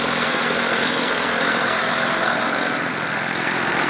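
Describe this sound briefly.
Small Yanmar KT30 two-stroke sprayer engine running.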